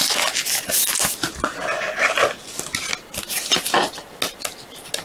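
Glossy trading cards being handled and slid past one another in the hands: irregular soft scrapes and flicks of card stock, with sharper snaps about a second in and again just past four seconds.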